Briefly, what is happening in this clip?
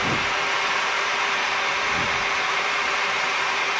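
Steady hiss and hum on a Boeing 737 flight deck while taxiing, from the air conditioning and the idling jet engines, with a few soft low thuds.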